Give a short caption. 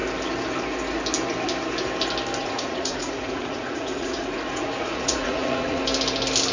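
Flood coolant splashing and pouring inside a Fadal CNC mill's enclosure, surging at times, over the machine's steady hum.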